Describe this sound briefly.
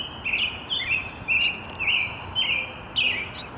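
Songbird singing.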